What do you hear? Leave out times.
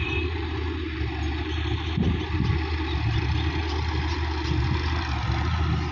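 Sonalika DI-50 RX tractor's diesel engine running steadily as it works a wet paddy field.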